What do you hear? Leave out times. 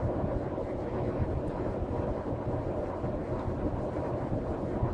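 A steady low hum with faint hiss, room or equipment background noise.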